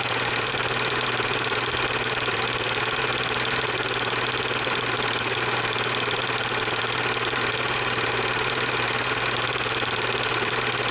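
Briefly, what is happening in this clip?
An 8mm film projector running with a steady mechanical whir and no change throughout: the noise of the projector under a silent home movie being transferred.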